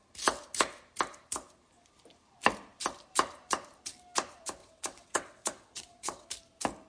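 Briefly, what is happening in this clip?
Chef's knife chopping mango into small cubes on a wooden cutting board.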